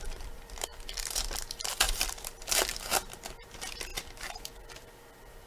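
Foil wrapper of a 2017 Donruss NASCAR hobby pack being torn open and crinkled by hand. A run of crackling tears is loudest in the middle and thins out near the end.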